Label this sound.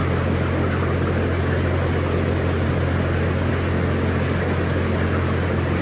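machine hum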